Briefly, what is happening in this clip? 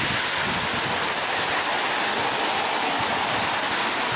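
Steady hiss of rain falling outdoors, with wind buffeting the microphone in a low flutter.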